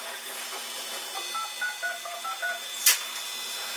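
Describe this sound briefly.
Touch-tone telephone keypad being dialled: a quick run of about seven short beeps, each a two-tone chord.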